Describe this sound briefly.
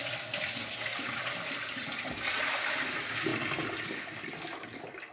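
Rinse water pouring from a tilted ceramic bowl past a plate held over its mouth, splashing into a stainless steel sink as the peeled peaches are drained.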